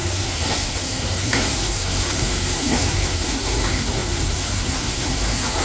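Semolina and gram flour frying in ghee in a kadhai: a faint, steady sizzle, with a wooden spatula stirring through it and a few light taps against the pan.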